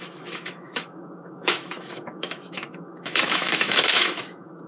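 Paper sheet of an invoice being unfolded and handled, rustling in short bursts with light clicks and a louder rustle about two-thirds of the way through.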